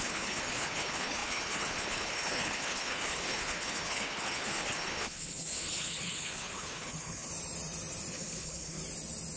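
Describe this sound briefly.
CNC plasma torch cutting steel plate.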